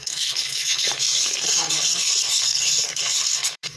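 Wire whisk stirring custard in a pot, continuous rapid scraping strokes as the custard cooks; it cuts off suddenly a little before the end.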